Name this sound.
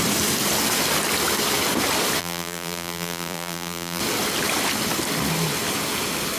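bath tap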